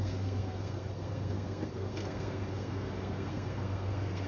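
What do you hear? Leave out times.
Steady low hum.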